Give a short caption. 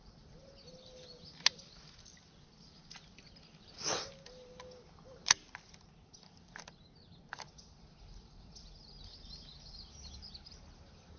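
Birds chirping in the background, with scattered short clicks and knocks, a few of them louder.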